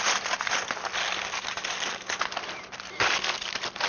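Aluminum foil crinkling and crumpling as it is folded and pressed tightly around a smoked chuck roast, with one louder crunch about three seconds in.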